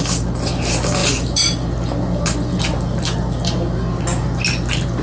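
Someone eating spaghetti, slurping and chewing the noodles, while a metal fork clinks sharply against a plate a few times. A steady low hum runs underneath.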